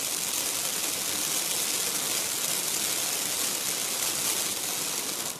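Duck fountain firework burning: a loud steady hiss of sparks with dense crackling, dying away near the end.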